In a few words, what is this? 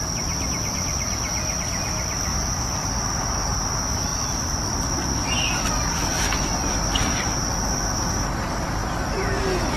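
cricket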